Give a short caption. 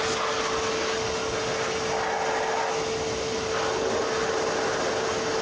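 Titan 1300 W wet/dry vacuum running in blow mode, its motor holding a steady whine under a rush of air, with brief surges as the jet hits different spots. It is blasting leftover water out of the nooks of a freshly washed engine bay.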